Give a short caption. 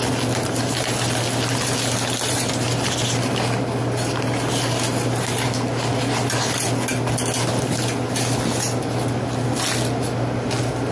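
Dry, chalky white chunks being broken and crumbled by hand, giving irregular crisp crunches and soft crumbling with bits pattering onto a powder pile on aluminum foil. A low steady hum runs underneath.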